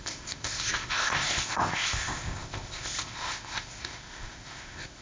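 A paper page of a picture book being turned: a few sharp crackles and a soft rustle as the page flips over, dying away after about three seconds.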